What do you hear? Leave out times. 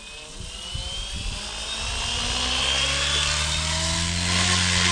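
Goblin RAW 500 electric RC helicopter spooling up on the ground.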